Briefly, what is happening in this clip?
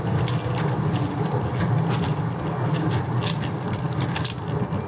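Inside the cabin of a Citroën C6 with a 2.7-litre V6 diesel under acceleration.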